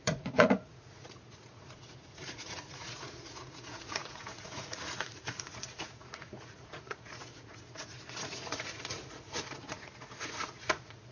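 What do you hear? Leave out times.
Plastic measuring jugs and a spoon handled on a countertop.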